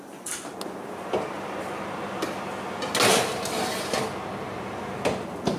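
Metal baking tray of bread dough slid onto an oven rack with a loud clatter about halfway through, then the oven door shut with a couple of knocks, over a steady background hiss.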